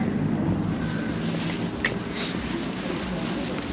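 Street background noise with a steady low engine hum and one sharp click about two seconds in.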